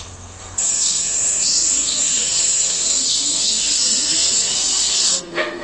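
A high-pitched outdoor chorus of chirping insects and birds that comes in abruptly about half a second in and cuts off near the end.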